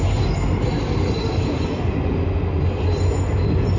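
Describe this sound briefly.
Passenger train's ICF coaches rolling slowly through a station, heard from the open doorway: steel wheels squealing on the rails over a steady low rumble.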